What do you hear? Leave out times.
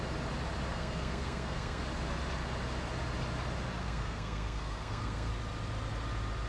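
Diesel engine of a new Eicher truck idling steadily.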